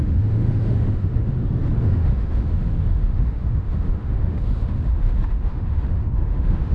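Heavy wind rumble on a helmet chin-bar microphone from riding a Sur Ron X electric dirt bike into a headwind, with a faint steady whine from about halfway.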